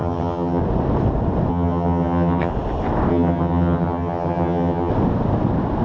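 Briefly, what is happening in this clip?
Wind rushing over the microphone of a downhill longboarder's camera, mixed with the longboard's wheels rolling on asphalt.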